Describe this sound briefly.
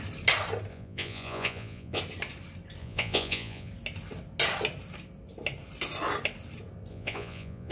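Kitchen knife slicing a rolled fried-egg omelette into thin strips on a stainless steel plate.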